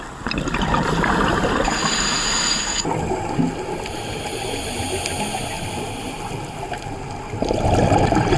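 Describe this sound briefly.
Scuba regulator breathing heard underwater.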